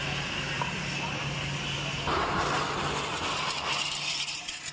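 An engine running steadily with a constant low hum, and a rushing hiss that swells for about two seconds in the middle, at a burning truck fire being fought with a hose.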